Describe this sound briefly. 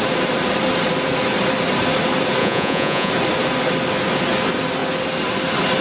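Röders RXP 501 DS five-axis machining centre grinding the inside bore of a metal ring with a small grinding pin on its high-speed spindle: a steady whine over a constant grinding noise.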